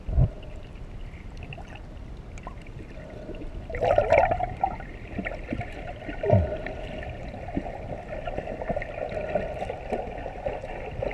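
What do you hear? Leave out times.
Water sloshing and gurgling around an underwater camera held just below the surface in shallow reef water, muffled.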